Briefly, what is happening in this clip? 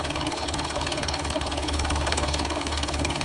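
Super-8 film projector running, its motor and film-advance mechanism making a steady mechanical whir and clatter.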